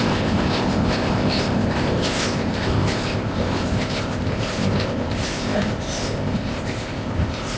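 Bangladesh Railway diesel locomotive and its covered freight wagons rolling past close by. The wheels clatter over the rail joints at about two knocks a second, over a steady hum.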